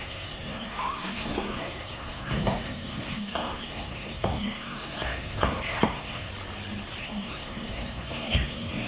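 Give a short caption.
Tap water running steadily into a stainless-steel colander in a steel sink while hands rub and swish fumbwa leaves in it.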